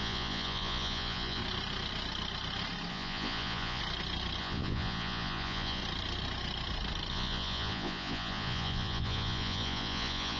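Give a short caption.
Kubota M6040SU tractor's four-cylinder diesel engine running steadily, its pitch stepping up and down now and then as the load or throttle changes, with a few short knocks along the way.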